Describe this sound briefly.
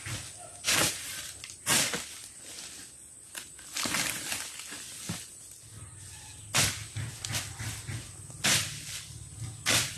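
Machete slashing through grass and ferns.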